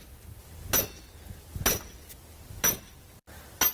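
Hard steel hammer striking the back of a hardened steel hatchet head set on a wooden stump: five sharp metal-on-metal blows about a second apart, each with a short ring. The poll takes the blows without chipping.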